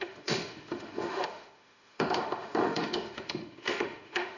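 Small plastic bar clamps handled in a plywood rack, clacking and rattling against the wooden holders and each other. The knocks come in two spells, a short one early and a longer, busier one from about two seconds in.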